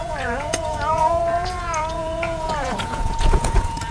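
A cat meowing in long, drawn-out calls that rise and fall in pitch, stopping about three seconds in. Near the end a burst of low thumps is the loudest sound, and a steady high tone begins.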